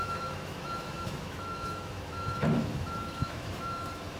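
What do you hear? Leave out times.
Komatsu tracked excavator's travel alarm beeping steadily at one pitch while the machine is tracked onto a low-loader trailer.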